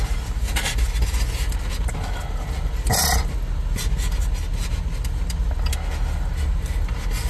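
Eating sounds: a plastic fork scraping and rubbing in a styrofoam takeout container, over a low steady hum. A short, loud, noisy burst comes about three seconds in.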